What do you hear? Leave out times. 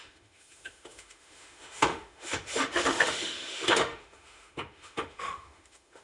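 Metal mounting hardware and tools being handled.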